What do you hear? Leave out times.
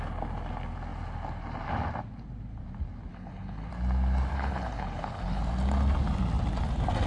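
Kia Sorento SUV driving on a gravel road: tyres crunching over loose gravel and the engine's pitch rising and falling.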